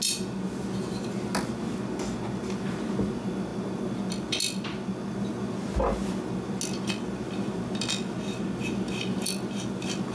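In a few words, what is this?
hand tools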